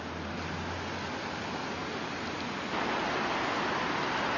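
Steady outdoor city ambience at night: an even rush of distant traffic noise, with a low hum in the first second and the rush growing louder about three seconds in.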